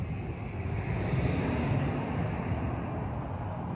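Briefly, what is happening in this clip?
City street traffic: a steady rumble of vehicles passing on the road beside the sidewalk.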